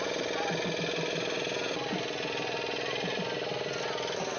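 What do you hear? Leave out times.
Small long-tail boat motor running steadily at an even speed, its note shifting slightly a few times, with a crowd's voices around it.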